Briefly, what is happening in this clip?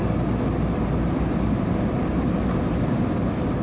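Steady in-cabin noise of an Airbus A320-232 airliner on approach: a low rumble of its IAE V2500 turbofan engines and the airflow over the fuselage, with a faint steady hum running through it.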